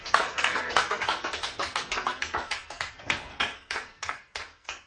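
Small audience applauding, the clapping thinning out and fading toward the end.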